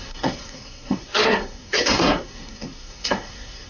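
A few short rustles and knocks of movement, the most prominent cluster a little after halfway, over a low, steady room hum.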